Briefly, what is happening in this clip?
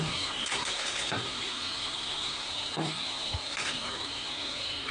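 Shires Denbigh low-level WC cistern refilling through its fill valve: a steady hiss of water with a high whistle to it, the slow refill that follows a flush. A few light clicks and knocks are scattered through it.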